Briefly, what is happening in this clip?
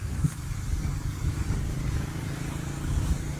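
Motor vehicle engine running steadily at an even pitch, heard from the moving vehicle with road and wind noise over it.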